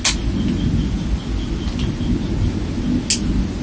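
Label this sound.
packet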